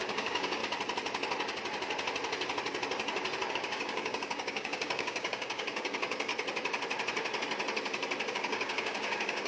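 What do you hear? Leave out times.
Mini chaff cutter running steadily, its blades chopping green fodder as it is fed in: a fast, even, continuous clatter.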